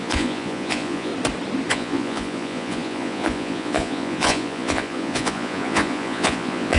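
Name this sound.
digging tool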